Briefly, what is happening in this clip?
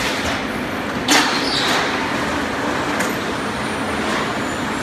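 Steady running of a highway guardrail production machine, with sharp metal clanks of steel W-beam guardrail panels being handled and stacked.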